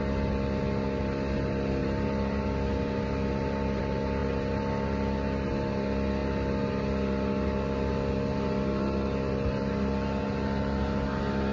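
Speedboat outboard motor running steadily at constant speed while towing a banana boat, over the rush of the churning wake.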